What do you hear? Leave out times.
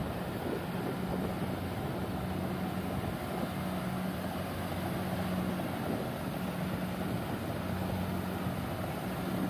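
Kubota DC70 rice combine harvester running steadily under load while cutting and threshing rice. Its engine holds a steady low drone over an even wash of machine noise.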